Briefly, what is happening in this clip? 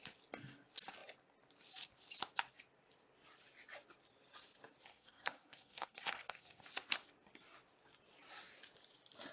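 Trading-card packs and cards being handled: wrappers crinkling and tearing open and cards sliding and clicking against each other, in several separate bursts of rustling.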